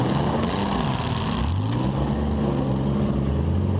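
Demolition derby car's engine revving up twice, first at the start and again about halfway through, then held at high revs.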